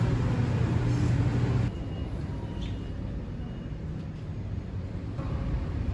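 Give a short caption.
Shop ambience from short clips cut together: indistinct background voices over a low hum.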